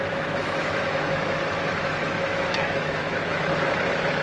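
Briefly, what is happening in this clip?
Heavy truck's diesel engine idling with a steady low hum. A few sharp clicks and knocks come from the air lines and cable being handled on the deck plate.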